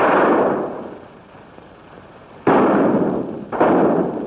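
Three gunshots in a gunfight, each with a long echoing tail. The second and third come about a second apart, after a gap of about two and a half seconds.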